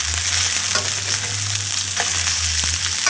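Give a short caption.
Salmon burger patties sizzling in hot olive oil in a stainless steel skillet as they are flipped one at a time with a metal slotted spatula, with scattered scrapes and taps of the spatula on the pan. The sizzle grows gradually louder as the patties are turned.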